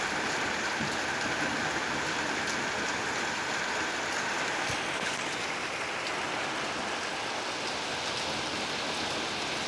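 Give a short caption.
Steady, unbroken rushing noise of a night thunderstorm, without a deep rumble, that goes on without pause; the recordists hear it as constant, non-stop thunder.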